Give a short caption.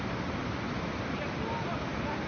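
River rapids rushing steadily: a continuous, even noise of whitewater pouring over rocks, with faint voices in the background.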